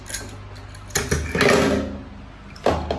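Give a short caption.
Toy cars handled in a plastic tub of water.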